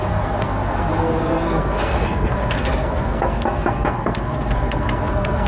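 Knuckles knocking on an office door, about five quick raps a little over halfway in, over a steady low room hum.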